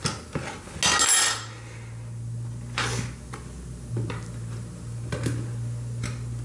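Steel tire irons clinking and scraping against a motorcycle wheel rim while a tire bead is levered on, with a loud ringing metallic clatter about a second in and a few lighter clicks later. A low steady hum runs underneath from about one and a half seconds in.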